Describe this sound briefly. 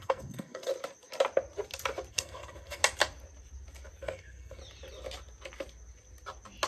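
Scattered light clicks, taps and rustles of hands fitting a plastic bottle onto a bicycle's rear frame beside the back wheel.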